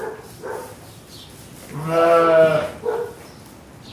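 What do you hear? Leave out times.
Crowd ambience of people moving about, with short calls.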